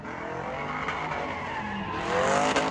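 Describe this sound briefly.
Truck engines revving, their pitch rising and falling several times.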